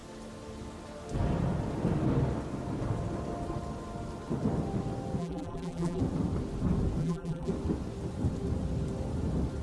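Steady rain, then a thunderclap about a second in that rolls on as a long, deep rumble of thunder.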